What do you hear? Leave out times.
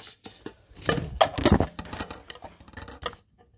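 Rustling, scraping and knocking of objects being handled close to the microphone, in irregular bursts with short pauses between them.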